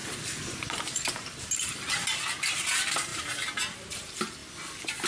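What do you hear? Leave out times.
Steel three-jaw gear puller clinking and clanking against a gear and bearing as its jaws are fitted and worked by hand.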